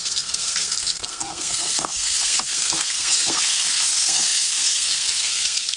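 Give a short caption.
Fries and a burger frying in a pan of grease: a steady sizzle with a few light clicks of a utensil in the pan.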